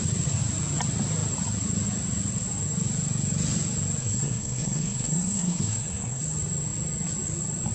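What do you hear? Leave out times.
Outdoor ambience: a steady high-pitched insect whine over a constant low rumble like distant traffic, with a few faint clicks.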